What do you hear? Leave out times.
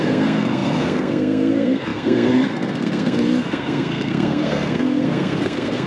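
Dirt bike engine riding off-road, its pitch rising and falling over and over as the throttle is opened and closed and gears change.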